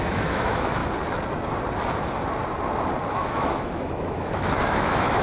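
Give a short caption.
Airflow rushing over the microphone of a hang glider in flight.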